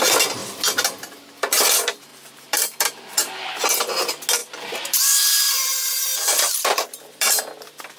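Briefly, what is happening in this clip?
Steel tube door frame clanking and knocking against the plywood-topped table as it is handled.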